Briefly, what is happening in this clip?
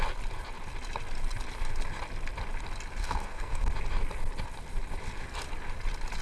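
Mountain bike rattling and bumping over a rough dirt trail at speed, with wind buffeting the microphone as a heavy low rumble.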